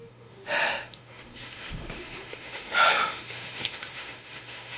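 A man breathing hard twice through an open mouth, about two seconds apart, followed by a few small mouth clicks. He is reacting to the burn of hot-sauced spicy Takis.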